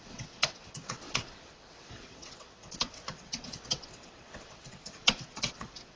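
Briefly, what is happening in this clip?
Typing on a computer keyboard: irregular, uneven keystrokes with a few sharper clicks among them.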